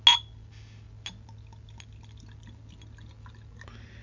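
Whisky being poured from a small glass sample bottle into a tasting glass: a sharp, ringing clink of glass on glass about a quarter second in, then a smaller tick and faint dripping ticks as the liquid runs in.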